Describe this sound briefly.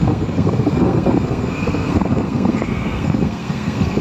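Motorcycle engine running steadily while riding along a road, mixed with rough wind buffeting on the microphone.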